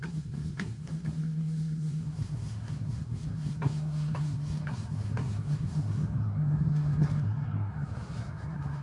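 Paper towel rubbing over a microwave's casing as it is wiped down with rubbing alcohol, with scattered light clicks and knocks, four of them about half a second apart midway. A steady low hum runs underneath until near the end.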